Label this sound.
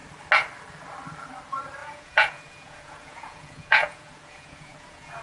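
spoon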